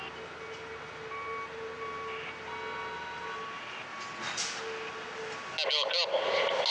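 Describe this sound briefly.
Railroad gondola cars rolling slowly on yard track, pushed by a Brandt hi-rail truck. A faint steady wheel squeal comes first.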